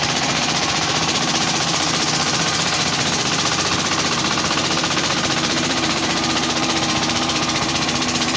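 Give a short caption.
Petter diesel engine of about 25 HP running steadily with a rapid knocking beat while belt-driving a chakki flour mill.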